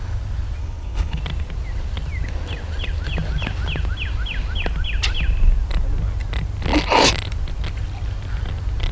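A songbird sings a quick run of about ten short falling chirps, three or four a second, over faint outdoor background noise. About two-thirds of the way through one brief noisy burst is the loudest sound, and near the end a soft rustling hiss begins.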